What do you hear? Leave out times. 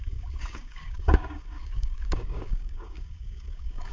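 Sea water sloshing and gurgling against the hull of a small outrigger boat on choppy water, over a steady low wind rumble on the microphone.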